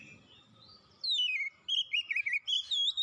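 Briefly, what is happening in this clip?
Oriental magpie-robin singing.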